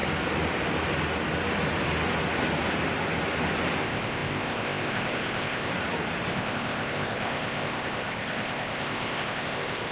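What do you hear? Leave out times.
Pet food extrusion production line running: a loud, steady machine noise from the extruder and its motors, with no breaks or changes.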